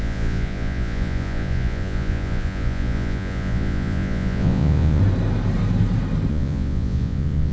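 Automatic car wash machinery running, heard from inside the car's closed cabin as a steady low rumble. It swells louder about four and a half seconds in.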